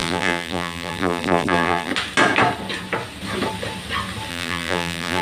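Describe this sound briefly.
Onions and spice powders frying in oil in a non-stick kadai, stirred with a wooden spatula: a steady sizzle with frequent irregular scrapes and taps of the spatula against the pan.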